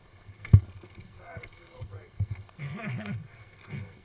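Dirt bike engine heard through a helmet-mounted camera, muffled, its pitch rising and falling with the throttle as the bike rides a rough trail, with a sharp knock a little under a second in.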